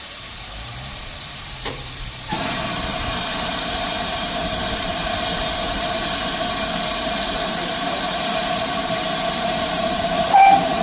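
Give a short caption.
Steam locomotive hissing steam.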